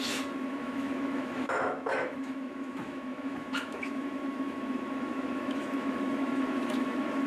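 A stainless cooking pot of curry being handled and stirred with a wooden spoon: a few sharp knocks against the metal pot, the loudest a close pair about one and a half seconds in, and the curry liquid sloshing, over a steady low hum.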